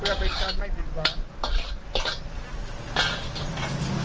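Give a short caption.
Metal spatula clanking and scraping against a wok in quick strikes while food is stir-fried.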